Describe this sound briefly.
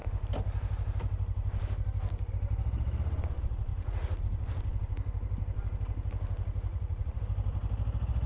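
2018 Suzuki GSX250R's parallel-twin engine running at low speed as the motorcycle pulls away and rolls along, with a few light knocks.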